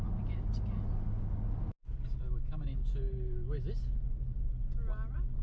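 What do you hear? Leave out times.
Steady low drone of a 4WD's engine and road noise heard from inside the cabin while driving.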